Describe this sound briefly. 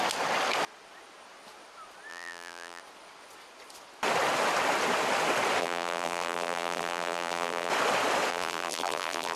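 Shallow rocky stream running, a steady rush of water.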